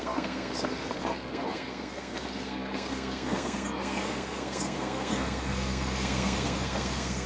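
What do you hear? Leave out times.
Engine and road noise heard from inside a moving minibus.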